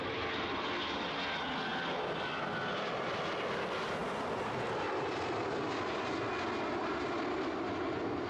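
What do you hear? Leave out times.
Airbus A340-300's four CFM56-5C turbofan engines at takeoff thrust as the airliner lifts off and climbs out, a loud, steady jet noise.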